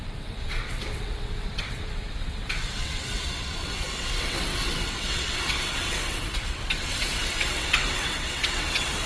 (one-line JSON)
{"title": "Miao Jiang Road, Shanghai - Environmental sounds", "date": "2013-11-26 16:29:00", "description": "Traffic Sound, Environmental sounds, The sound of distant ships, Construction site noise, Binaural recording, Zoom H6+ Soundman OKM II", "latitude": "31.20", "longitude": "121.49", "altitude": "27", "timezone": "Asia/Shanghai"}